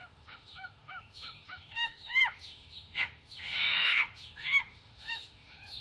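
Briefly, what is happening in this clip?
Birds chirping and calling in a steady chorus of short repeated notes, broken by a few louder, harsh, wavering calls.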